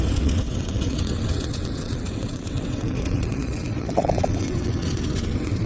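Stick (arc) welding: the electrode arc crackling and hissing steadily as weld is laid onto a steel pin.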